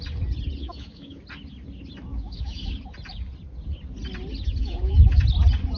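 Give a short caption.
Birds chirping around a flock of white hens, with a few short low clucks from the hens.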